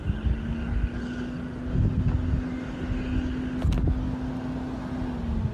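Steam locomotive whistle sounding one long blast of about five seconds, pitch dipping as it ends, over wind buffeting the microphone and a sharp click partway through.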